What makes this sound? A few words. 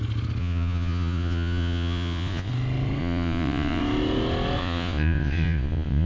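motorcycle engine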